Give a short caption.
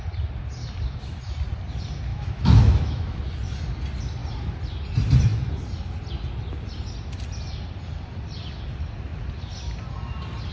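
Outdoor park ambience: a steady low rumble under many short, high bird chirps.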